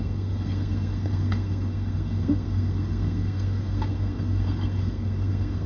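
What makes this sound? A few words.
cutlery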